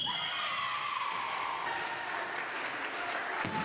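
Spectators clapping and cheering in a volleyball hall after a rally. There is a sharp hit right at the start and another about three and a half seconds in.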